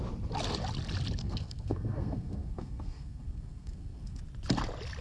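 Water splashing and sloshing at the side of an inflatable boat as a hooked pike is brought in, with scattered knocks and handling clicks over a constant low rumble. There is one sharp knock near the end.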